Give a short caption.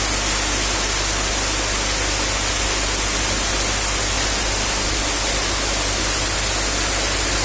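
Steady hiss of water bubbling and splashing in a biofloc aquaculture tank, churned by aeration hoses while fresh water is piped in, with a low steady hum underneath.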